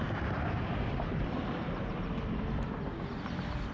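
Steady rumbling outdoor noise of road traffic mixed with wind on the microphone.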